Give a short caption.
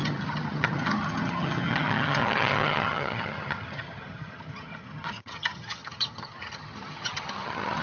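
Motor vehicles passing, a low rumbling noise that swells and fades a few times. In between come many light clicks and taps of bamboo as the carved bamboo bird cage is set on its round base and handled.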